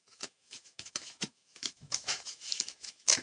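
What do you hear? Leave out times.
Foil wrapper of a 2014 Panini Contenders football card pack being torn open and crinkled by hand.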